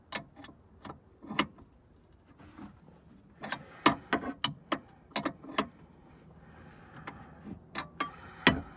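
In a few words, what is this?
ratchet wrench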